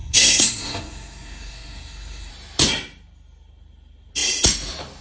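Three sharp clicks and knocks about two seconds apart, from the Serdi 3 seat and guide machine being handled during setup. The first and last each come after a short rush of noise. A faint low hum sits underneath.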